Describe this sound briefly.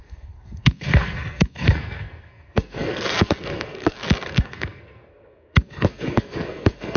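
Tank Buster consumer canister shells, double and triple breaks, launching from mortar tubes and bursting overhead: about fifteen sharp booms at irregular intervals, many with a rushing tail after them.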